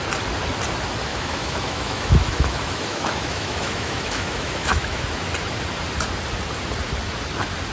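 River water rushing over rocks: a steady, even rush with scattered small splashes, and a brief low thump about two seconds in.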